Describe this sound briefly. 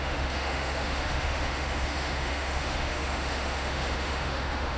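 KiHa 40 diesel railcar idling at a station platform: a steady low engine rumble.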